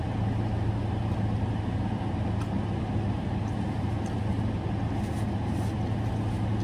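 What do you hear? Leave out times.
Steady low hum of a parked car idling with its climate fan running, heard from inside the cabin.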